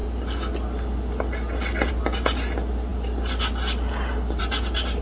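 Pencil writing on a paper card: faint, scratchy strokes as letters are formed.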